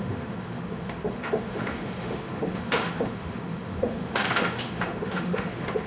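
Dry-erase marker writing on a whiteboard: a string of short, irregular strokes, with a longer stroke about two-thirds of the way through.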